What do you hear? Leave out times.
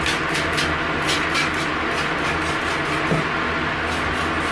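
Plastic refrigerator bins and shelves being handled: a run of light clicks and taps.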